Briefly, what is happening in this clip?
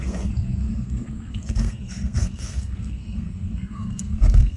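Knife chopping catfish on a wooden chopping board, a run of sharp knocks.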